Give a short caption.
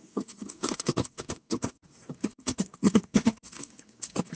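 The light white board panels of a collapsible display pedestal being unfolded and slotted together by hand: an uneven run of clicks, knocks and scrapes.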